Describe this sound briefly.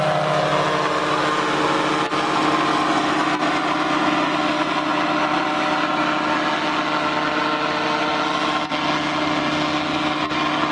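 Powered parachute's propeller engine throttling up for the take-off roll.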